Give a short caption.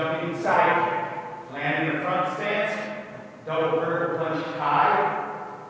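A man's voice talking.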